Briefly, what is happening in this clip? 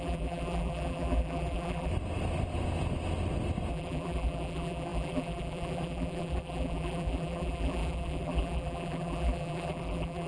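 Motorcycle engine running at a steady cruise, with wind rushing over the onboard microphone.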